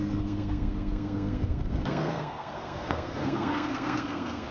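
Audi R8's V10 engine running steadily as the car rolls slowly by. About two seconds in, this gives way to a Mercedes-AMG SUV's twin-turbo V8, its note rising and falling in pitch.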